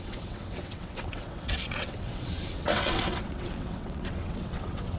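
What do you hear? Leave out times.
Hands working loose garden soil around a replanted daylily clump.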